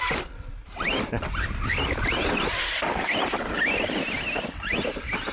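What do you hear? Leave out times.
Brushless electric motors of radio-controlled stunt trucks whining through many quick revs up and down.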